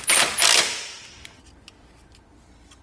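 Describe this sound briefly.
Hand ratchet clicking in four quick bursts of rapid strokes, tightening fasteners on the intake.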